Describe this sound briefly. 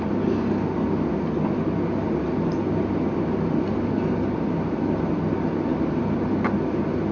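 Steady low mechanical rumble and hum. A few faint clicks sit on top.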